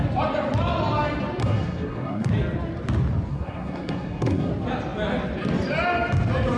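A basketball being dribbled on a gym's hardwood floor, a string of sharp bounces, with voices calling out on the court.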